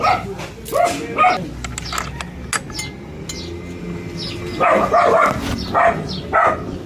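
A dog barking in short bursts, a few near the start and a quicker run of about five barks about four and a half seconds in, with light metallic clicks and taps of scooter variator parts being handled.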